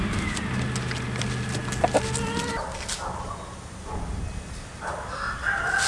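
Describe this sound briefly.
Chickens calling.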